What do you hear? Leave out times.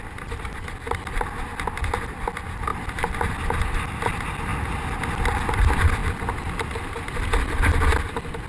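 Wind buffeting a mountain-bike camera's microphone, with the rattle and clatter of the bike rolling over a rough dirt trail and sharp knocks from roots and rocks.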